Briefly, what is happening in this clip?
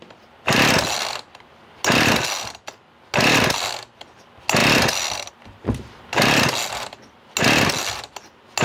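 Husqvarna 50 Rancher two-stroke chainsaw being pull-started.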